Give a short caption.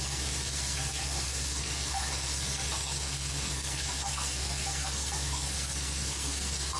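Kitchen tap running steadily at the sink, the water left to run until it comes out hot, with a low steady hum underneath.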